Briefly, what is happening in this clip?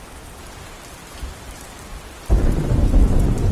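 Steady rain falling, with two rolls of thunder.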